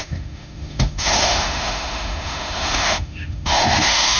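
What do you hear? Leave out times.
Hand trowel scraping across wet cement as a fresh floor is smoothed.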